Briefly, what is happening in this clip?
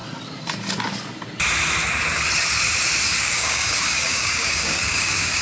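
Gravity-feed automotive spray gun spraying primer onto a car's quarter panel.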